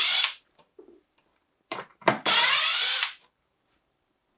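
Milwaukee Fuel cordless driver with a 1/4-inch nut driver bit spinning out two screws: a short run ending about half a second in, then a second run about a second long starting just after two seconds, its motor whine gliding in pitch.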